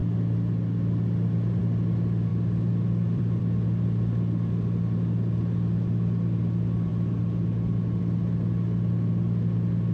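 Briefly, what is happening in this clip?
A small plane's engine and propeller running at a steady, loud drone in flight, heard inside the cabin.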